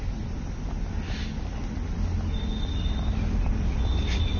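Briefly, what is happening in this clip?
Steady high-pitched insect drone, like crickets.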